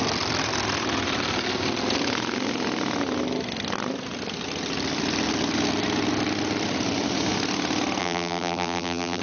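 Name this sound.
motorcycles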